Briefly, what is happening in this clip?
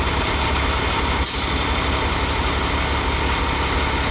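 Heavy oilfield truck's diesel engine idling steadily, heard from inside the cab.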